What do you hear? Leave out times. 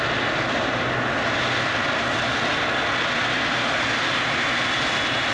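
Jet engines of an Airbus A320neo taxiing at low thrust: a steady whine over a held hum.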